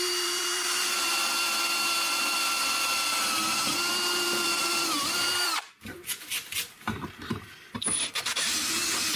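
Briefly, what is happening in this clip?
Electric drill boring into steel plate.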